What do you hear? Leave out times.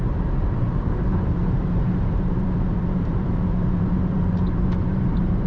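Inside the cabin of a 2018 Toyota Corolla 1.6-litre with CVT at about 160 km/h: a steady engine drone at one unchanging pitch, the CVT holding the revs while it is pushed for more speed, over loud tyre and road noise.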